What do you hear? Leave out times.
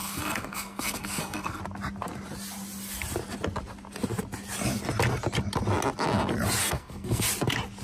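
Plastic car door sill trim being handled and pressed into place.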